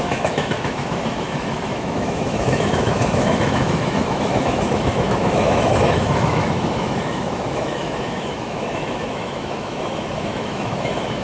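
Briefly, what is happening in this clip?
Passenger train running along the track, heard from aboard: a steady rumble with the wheels clicking over rail joints.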